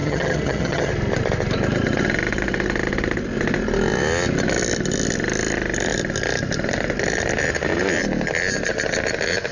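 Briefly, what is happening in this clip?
Yamaha RX-King two-stroke single-cylinder motorcycle engine running under way, the throttle opened and closed so the pitch keeps rising and falling.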